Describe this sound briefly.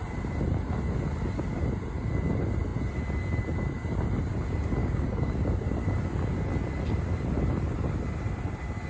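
Case IH 8250 Axial-Flow combine on tracks running under load while harvesting corn: a loud, steady engine and threshing drone with a constant high whine.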